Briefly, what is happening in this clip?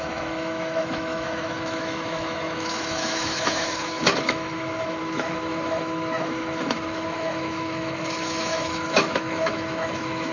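Cooling tray of a DIY coffee roaster being emptied: the stirring-arm motor hums steadily while the arms sweep roasted coffee beans across the perforated stainless steel tray, with scattered clicks and rattles of beans.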